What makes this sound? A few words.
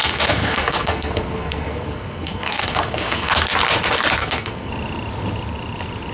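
candy wrapper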